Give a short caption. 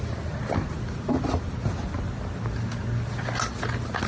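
Hands handling an iPhone 11 Pro Max's cardboard box: a scatter of light taps, clicks and cardboard rubs as the box is pulled open and the phone lifted out, over a faint low hum.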